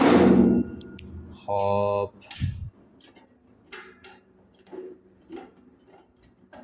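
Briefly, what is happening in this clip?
Sheet-metal housing of an electric forage chopper being handled.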